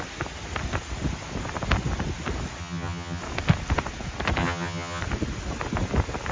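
Heavy rain pouring down in a sudden downpour, with gusting wind rumbling on the microphone and irregular sharp drops striking close by.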